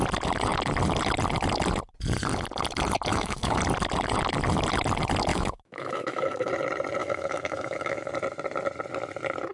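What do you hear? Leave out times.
Water splashing and gurgling in two stretches, each cut off abruptly.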